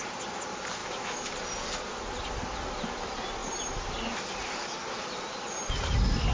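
Honey bees buzzing around an opened hive during a nectar dearth: a steady, fairly faint hum with single bees flying close past. A loud low rumble sets in about five and a half seconds in.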